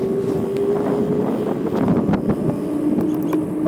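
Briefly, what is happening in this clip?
Bicycle riding on asphalt, heard from a camera mounted on the bike.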